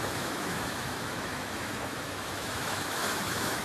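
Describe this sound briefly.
Small waves washing and splashing against rocks.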